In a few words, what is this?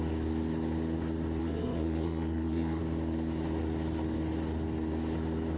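boat engine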